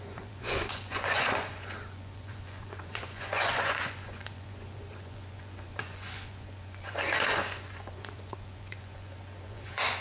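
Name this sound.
handling noise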